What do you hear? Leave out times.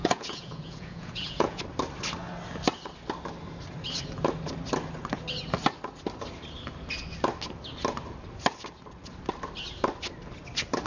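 Tennis rally on an outdoor hard court.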